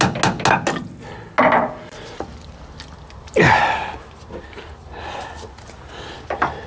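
Quick metallic taps, about four a second, from a hammer knocking the joining link into a steel roller chain, with a few heavier knocks in the middle, the loudest about three and a half seconds in; the tapping starts again near the end.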